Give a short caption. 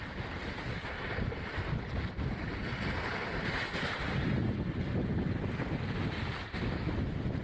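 Small ocean waves washing onto a sandy shore, a steady wash of surf.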